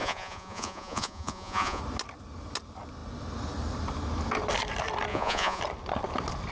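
Scattered sharp clicks and clattering snaps during an airsoft game, thickening about four seconds in, over a low rumble of wind on the microphone.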